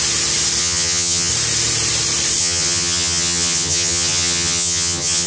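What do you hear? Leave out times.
Gravity-feed paint spray gun hissing steadily as air atomises the white top coat.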